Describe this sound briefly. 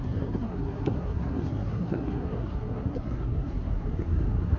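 Night street ambience on foot: indistinct voices of passers-by over a steady low rumble, with light footsteps on paving.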